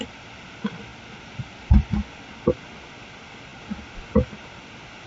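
Computer mouse and keyboard clicks: a scattering of short clicks and knocks, the loudest about two seconds in and another about four and a half seconds in.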